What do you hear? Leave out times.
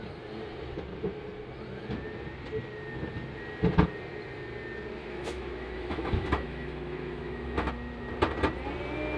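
John Deere 160G LC excavator's diesel engine running under load as it tears down a building.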